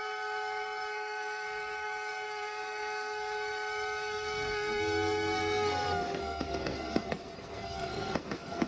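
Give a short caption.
Multi-tone air horn of a Romanian Sulzer diesel-electric locomotive, CFR 65-1300-6, held as it approaches.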